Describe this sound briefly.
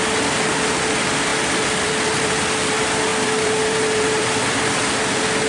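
Christ Genius Vitesse rollover car wash machine running, a loud steady hiss with a steady hum.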